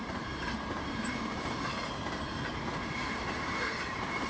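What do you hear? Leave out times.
BNSF freight train rolling past, a steady loud rumble and clatter of wheels on rail, with a faint high wheel squeal over it.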